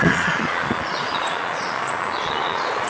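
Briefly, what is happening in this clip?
Wild birds singing and calling: many quick high notes and rapid trills.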